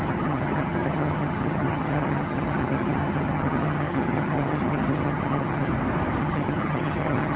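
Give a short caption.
Steady cabin noise of a passenger airplane in flight: engine and airflow heard from inside the cabin, an even low rushing sound that does not change.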